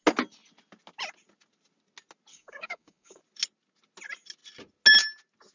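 Manual tube bender being worked on a steel tube: scattered metal clanks, clicks and short creaks, with a sharp click near four seconds and a louder ringing metal clank about five seconds in.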